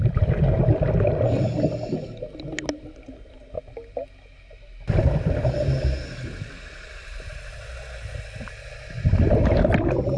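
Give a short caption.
Underwater sound of a scuba diver breathing through a regulator.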